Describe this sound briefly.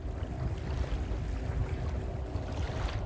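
Wind buffeting the microphone in a fluctuating low rumble, with the hiss of small waves washing in shallow water swelling and fading several times.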